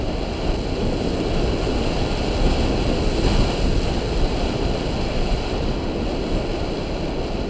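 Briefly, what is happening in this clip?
Steady wind buffeting the microphone of an action camera carried through the air in paraglider flight.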